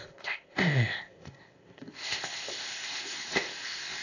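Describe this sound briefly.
A short, loud voiced sound falling in pitch as toothpaste is spat into the sink.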